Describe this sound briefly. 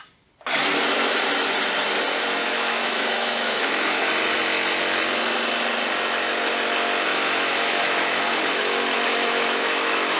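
Craftsman 20V brushless cordless reciprocating saw with a pruning blade, cutting through a thick log under load. A few light handling clicks come first.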